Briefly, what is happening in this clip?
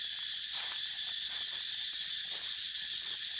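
Steady high-pitched insect chorus, several shrill tones droning together without a break.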